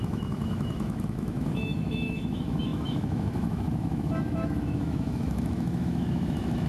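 A pack of large cruiser and touring motorcycles running at low revs as the line rolls off slowly, a steady, dense engine rumble. A few short high-pitched tones sound over it.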